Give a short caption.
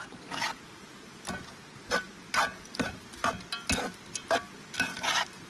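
A utensil scraping and clinking in a pot of crawfish pasta as it is stirred and dished out. A few faint clicks come first.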